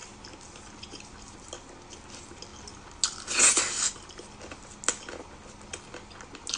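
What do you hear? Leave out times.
A person chewing, biting and sucking on braised chili chicken feet: irregular mouth smacks and clicks, with a few louder clusters.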